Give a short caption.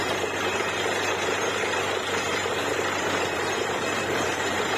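Truck-mounted borewell drilling rig running steadily, its compressed air blowing a spray of water and rock cuttings out of the borehole: the bore has struck water.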